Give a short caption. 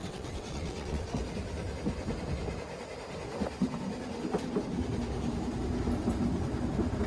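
Narrow-gauge steam railway coach running along the line, heard from its open end platform.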